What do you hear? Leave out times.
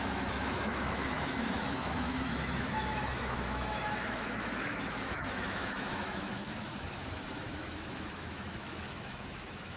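Street traffic.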